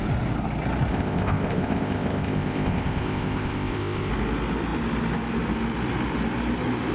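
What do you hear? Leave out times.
Yellow dump truck's diesel engine running steadily.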